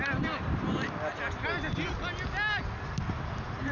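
Distant shouts of players and spectators around a soccer field, in short separate calls, with one sharp thud of a soccer ball being kicked about three seconds in.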